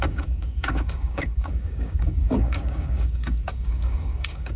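Small clicks and taps of color-coded plastic antenna plugs being pushed into the back of a car radio head unit, with a sharper knock about two and a half seconds in. A faint low hum runs underneath.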